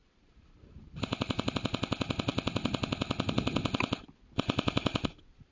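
Airsoft rifle firing on full auto at close range: a rapid, even burst of about three seconds, a brief pause, then a shorter burst.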